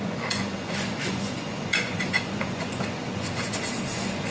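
Kitchen knife cutting through a freshly baked cake with a crisp top: faint scraping, with two light clicks about half a second and two seconds in.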